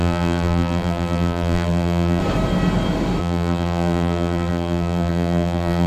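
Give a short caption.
Jet airliner engines running steadily: a low hum under several held whining tones.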